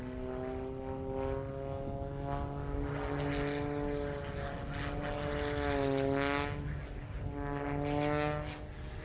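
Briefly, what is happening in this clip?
Edge 540 aerobatic monoplane's piston engine and propeller during an aerobatic display.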